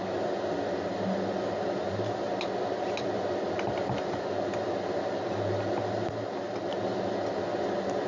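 Kitchen knife slicing mushrooms on a wooden chopping board: a handful of short, sharp taps of the blade against the board over a steady low machine hum.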